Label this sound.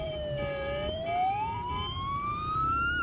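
siren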